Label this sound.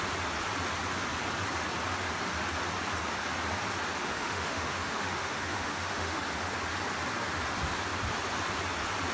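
creek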